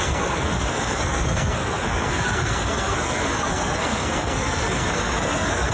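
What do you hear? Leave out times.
Latourell Falls, a tall plunge waterfall, pouring into its pool: a steady, unbroken rushing of falling water.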